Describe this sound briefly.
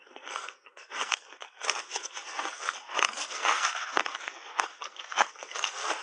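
Close-up chewing of refrozen shaved ice: rapid, dense crunching and crackling as the icy mouthful is bitten and ground between the teeth, picked up close by a clip-on lapel microphone.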